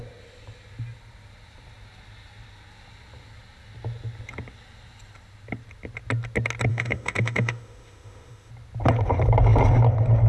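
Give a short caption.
Wind buffeting the microphone of a handlebar-mounted action camera.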